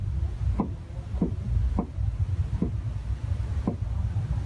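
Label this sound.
wood fire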